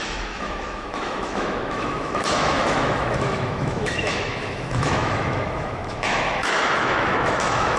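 Badminton rally: rackets hitting the shuttlecock back and forth in a large hall, with sharp hits echoing off the walls. Two hits stand out as much louder, one near two and a half seconds in and one about six and a half seconds in.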